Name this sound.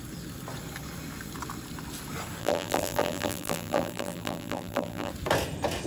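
cooking spray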